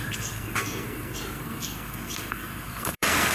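Rain falling: a steady hiss with scattered light ticks. After a short break about two and a half seconds in, the hiss is louder and denser.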